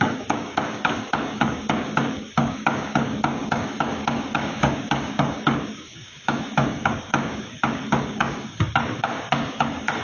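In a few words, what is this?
hammer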